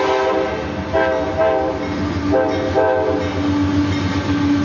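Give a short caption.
CSX freight locomotive's air horn blowing a sustained chord in long blasts with a few short breaks, over the low rumble of the passing locomotives and freight cars.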